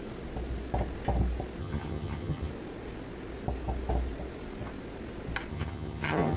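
Rolling pin rolling out dough on a floured tabletop: soft low rumbling thumps with the strokes and a few light clicks, then a sharper knock near the end.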